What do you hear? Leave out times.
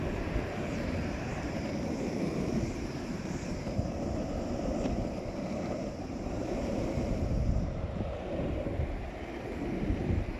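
Longboard wheels rolling fast on rough asphalt, a steady rumble mixed with wind buffeting the microphone.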